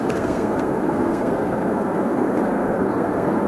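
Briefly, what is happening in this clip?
Distant 2TE116U two-section diesel-electric locomotive hauling a freight train, heard as a steady far-off rumble as it approaches.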